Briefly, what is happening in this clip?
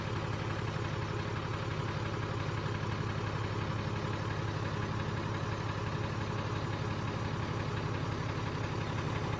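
Mercedes-Benz Unimog 406 diesel engine running steadily at low revs in super crawl gear.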